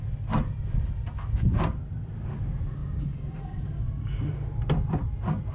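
Scattered knocks and clicks of car parts being handled while a radiator and front-end parts are worked loose, over a steady low rumble.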